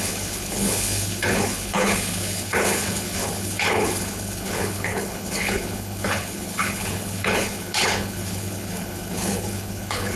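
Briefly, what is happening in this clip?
Wooden spatula stirring and scraping vegetables in a nonstick frying pan: a run of irregular scrapes and light knocks.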